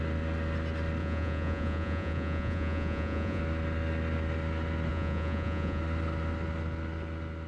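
Mercury outboard motor running at a steady cruising speed, pushing a boat fast with water rushing along the hull; it fades out near the end.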